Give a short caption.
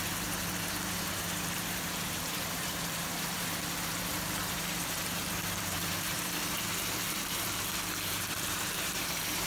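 Masala-coated anchovies (netholi) frying in hot oil in a pan: a steady sizzle.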